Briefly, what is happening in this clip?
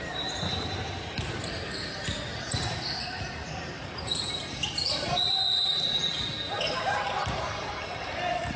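Echoing sports-hall ambience between rallies.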